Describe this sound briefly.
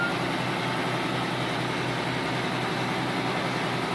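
A steady mechanical hum, like a motor or engine running.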